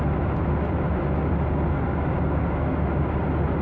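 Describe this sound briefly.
Steady jet airliner cabin noise at cruise: the even rush of the engines and airflow, heaviest and deepest in the low range, with a faint steady hum and no change in level.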